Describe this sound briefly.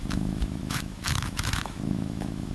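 Domestic cat purring close up, the purr swelling and fading with each breath. Now and then come short scratchy rustles of its claws catching on fabric as it kneads.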